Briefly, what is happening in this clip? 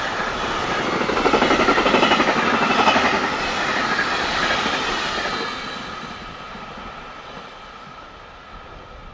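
A long freight train's container wagons rolling past at speed.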